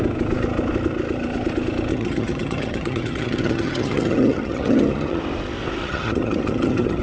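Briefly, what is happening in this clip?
KTM 300 XC-W TPI two-stroke dirt bike engine running under throttle on the trail, revs rising and falling.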